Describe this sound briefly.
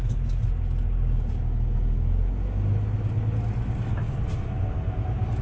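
Valtra tractor's diesel engine running steadily under load, heard from inside the cab, as the tractor drives back and forth compacting a silage pile.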